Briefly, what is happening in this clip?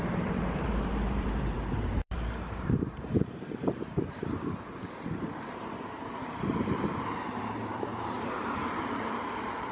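Road traffic: cars passing on a nearby road, a steady rumble with some wind on the microphone.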